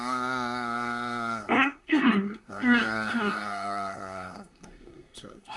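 French horn playing a long held note, then a short falling slide about one and a half seconds in and a few more steady notes.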